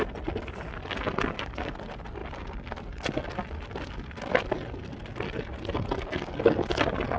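Wind buffeting the microphone of a camera on a motorcycle moving at road speed, heard as irregular crackles and gusts over a constant low rumble.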